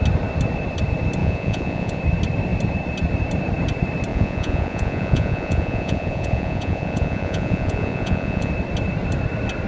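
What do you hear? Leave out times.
Car engine idling, its low rumble heard from inside the parked car.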